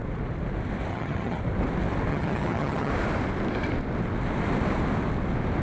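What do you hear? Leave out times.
Loud rushing wind noise from air streaming past the microphone of a camera mounted under the wing of a radio-controlled glider in flight.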